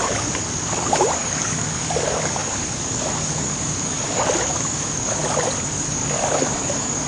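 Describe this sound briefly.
Outdoor ambience beside floodwater in woods: a steady wash of noise with a faint, thin, steady high whine and scattered short soft sounds.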